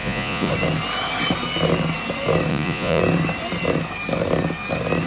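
Electric hand mixer running steadily, its beaters churning thick cake batter in a plastic bowl, with a steady motor whine.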